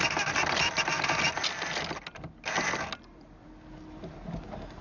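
Anchor chain rattling out over the bow roller as the anchor is paid out. It runs in one long clattering stretch that stops about two seconds in, then a short second burst follows.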